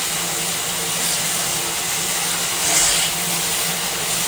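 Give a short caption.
A machine running steadily: a constant hum over a hiss, with a few short clicks.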